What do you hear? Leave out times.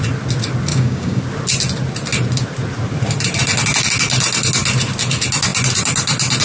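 Bicycle rear hub freewheel ratchet clicking fast and evenly as the wheel spins.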